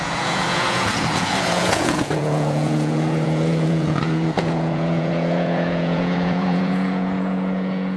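Rally car at full throttle on a gravel stage, approaching and passing close by with a sudden drop in engine pitch about two seconds in. Its engine note then holds and climbs slowly as it accelerates away. A single sharp bang comes about four seconds in.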